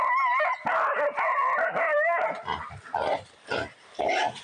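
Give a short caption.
Hunting dogs barking and yelping as they attack a wild boar.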